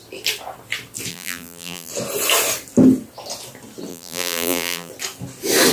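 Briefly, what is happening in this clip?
Wet chewing and lip-smacking of people eating rice and chicken curry by hand, with irregular squelches and clicks from mouths and fingers mixing rice.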